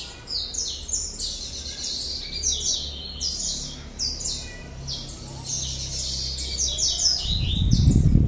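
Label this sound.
songbird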